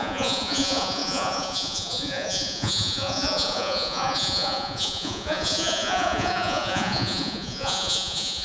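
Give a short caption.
A basketball bouncing on a gym's hardwood floor, echoing in the large hall.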